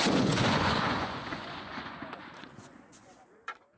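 Whitworth rifled cannon firing: one sudden blast a moment in, its boom rolling away and fading over about three seconds.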